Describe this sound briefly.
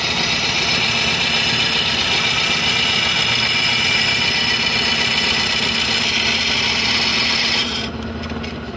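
Diamond Laser 3000XL glass bandsaw's diamond blade grinding through stained glass: a steady grinding hiss.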